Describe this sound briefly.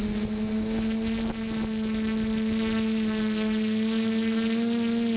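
Multirotor drone's electric motors and propellers whining steadily, as heard from the camera it carries, the pitch dipping and rising as it manoeuvres.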